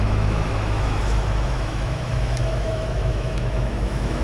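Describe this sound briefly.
Steady low background rumble.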